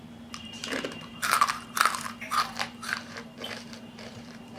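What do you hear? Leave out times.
A crispy deep-fried pumpkin-flower pakora in rice-flour and lentil batter being broken apart by hand.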